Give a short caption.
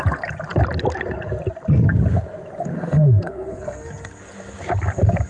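Muffled underwater sounds: irregular bubbling and gurgling pulses from a diver's exhaled breath, with scattered clicks and knocks as objects are handled on the bottom.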